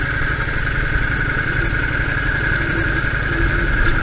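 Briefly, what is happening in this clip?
Yamaha Drag Star V-twin motorcycle engine running at low riding speed, its level rising and falling with the throttle.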